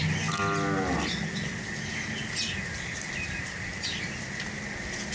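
A cow gives one short moo about half a second in, its pitch dropping slightly as it ends. Small birds chirp on and off in the background.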